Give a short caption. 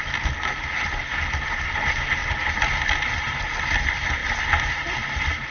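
Continuous rumbling noise with irregular low buffeting, like wind on the microphone of a camera carried on the move, over a steady hiss.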